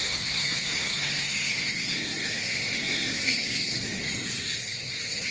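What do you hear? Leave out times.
Car doing a burnout: the rear tyres squeal with a high, wavering screech while the engine is held at high revs.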